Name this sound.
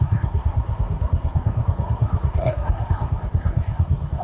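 engine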